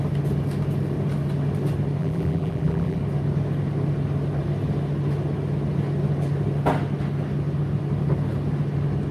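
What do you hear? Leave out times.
Indesit IDC8T3 condenser tumble dryer running mid-cycle: a steady motor and fan hum with the rumble of the turning drum. A few short clicks and knocks now and then.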